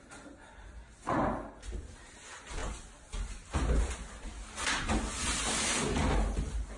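Steel plastering trowel knocking and scraping against a hawk loaded with bonding plaster as the plaster is cut and worked: about half a dozen scattered knocks and thuds, the loudest right at the end.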